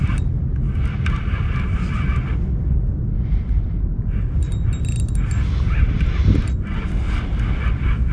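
Wind rumbling and buffeting on the microphone, with a patchy hiss higher up.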